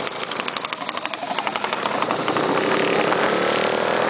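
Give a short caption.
Small motorized-bicycle engine running and pulling away.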